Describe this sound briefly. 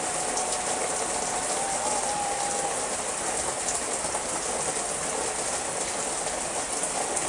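Steady rain falling on garden trees and leaves: a constant, even hiss.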